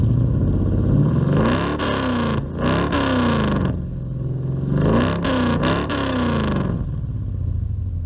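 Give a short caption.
Truck engine idling through split dual exhaust tips, revved several times: two pairs of quick blips.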